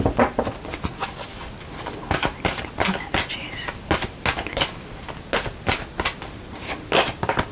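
A deck of tarot cards being shuffled by hand: a run of crisp, irregular card snaps and flicks.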